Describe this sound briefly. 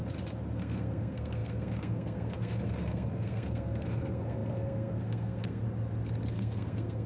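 City bus engine and road noise heard from inside the cabin while driving: a steady low rumble.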